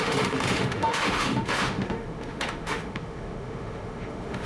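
Tongs tossing baby corn and green beans in a parchment-lined air fryer basket: a quick run of clicks, scrapes and paper rustling in the first two seconds, thinning to a few soft clicks.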